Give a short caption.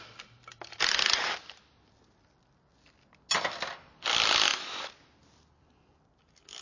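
Hand ratchet clicking as bolts are undone on an engine.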